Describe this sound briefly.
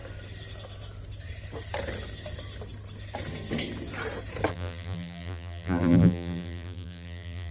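Water running steadily, as from a tap into a metal basin, with a low steady hum underneath and a few faint clicks.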